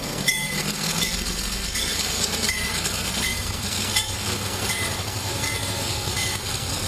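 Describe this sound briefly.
Diesel locomotive rolling past close by at low speed, engine rumbling and wheels clicking over the rail joints as it hauls gondola cars.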